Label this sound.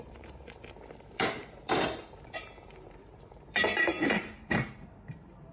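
cooking pot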